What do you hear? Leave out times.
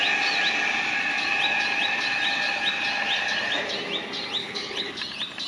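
Male Palestine sunbird giving its warning call: a rapid string of short, sharp, high calls repeated without a break.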